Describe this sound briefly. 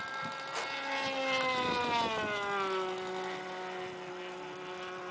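RC pylon racer's model engine whining at high revs during a fast pass.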